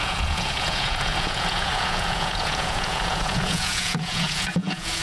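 Sliced onions and green chillies sizzling steadily in hot oil in a large metal pot, with a couple of sharp knocks near the end as a ladle stirs against the pot.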